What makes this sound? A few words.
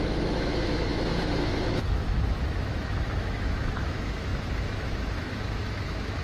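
dump truck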